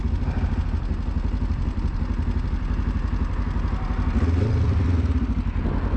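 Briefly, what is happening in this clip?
Kawasaki Ninja 500R's parallel-twin engine running on the road.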